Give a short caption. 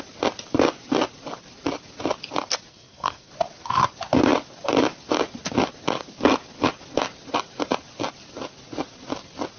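Close-miked biting and chewing of a hard piece of chalk.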